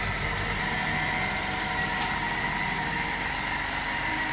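Air compressor running steadily, a constant drone and hum as it fills its tank with air.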